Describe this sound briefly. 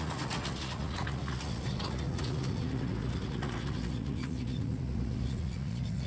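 Renault Twingo RS rally car's 1.6-litre four-cylinder engine running at low revs as the car is driven up onto a car trailer.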